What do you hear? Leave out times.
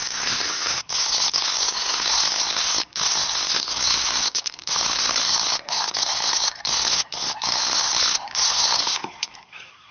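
Steel chisel paring and scraping walnut inlay wood, a dry rasping that is cut off and restarts many times in quick succession.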